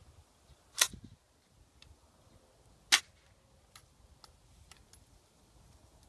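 Sharp metallic clacks from a short-barrelled 5.56 pistol being handled: one at the start and louder ones about one and three seconds in, with a few fainter clicks after.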